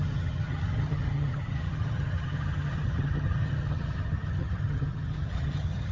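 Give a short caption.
Heavy diesel engine of earthmoving machinery running continuously.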